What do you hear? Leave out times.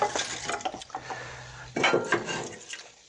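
Split firewood logs being pulled from a stacked woodpile and laid into a fireplace firebox: rustling and scraping of bark and wood, with a few knocks of log on log.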